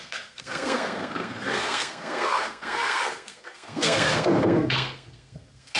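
Zipper of a hard-shell suitcase being drawn around the case in long rasping pulls, then a louder knock and scrape a little past the middle as the suitcase is tipped up and lifted off a wooden table.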